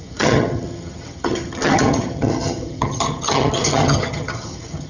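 Putty knife pressing into the seam of a Maytag washer's top metal panel to release its retaining clips: a series of sharp clicks and knocks at irregular spacing, a few of them leaving a short ring in the sheet metal.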